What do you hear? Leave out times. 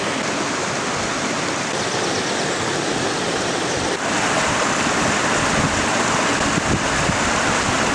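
A stream running nearby: a steady, even rush of flowing water.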